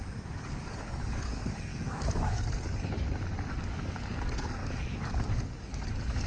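Downhill mountain bike ridden fast on a dirt trail: a steady low rumble of wind on the action camera's microphone and tyres on dirt, broken by many short knocks and rattles as the bike goes over bumps.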